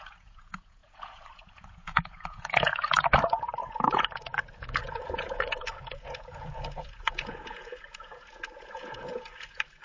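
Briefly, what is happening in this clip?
Water heard through an action camera dipped into the sea.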